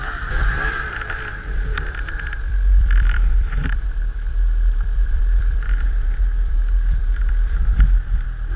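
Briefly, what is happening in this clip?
Snowmobile engine running under throttle through deep powder, its pitch rising and falling again and again as the rider works the throttle, over a steady low rumble.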